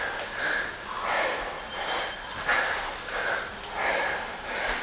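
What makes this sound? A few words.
breathing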